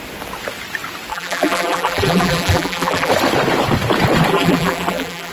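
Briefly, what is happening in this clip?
Water splashing and churning as a fishing net is dragged through the lake surface behind a small boat, in two long stretches.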